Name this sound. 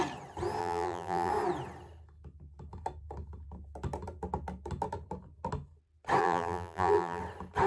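stick blender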